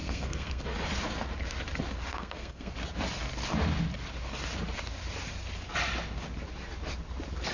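Rustling and rubbing of a fabric seat cover being pulled down over a foam seat-back cushion, with a sharp click about two seconds in, over a low steady background hum.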